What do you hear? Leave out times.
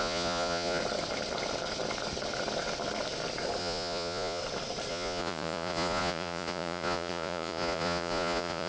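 Thick prawn masala bubbling and spluttering as it reduces in a clay pot over a gas flame, with small scattered pops.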